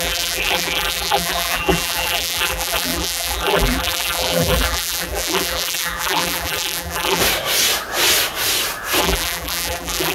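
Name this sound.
chalkboard wiping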